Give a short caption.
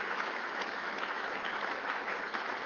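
Audience applauding: many hands clapping at once, starting as the speech breaks off and holding steady.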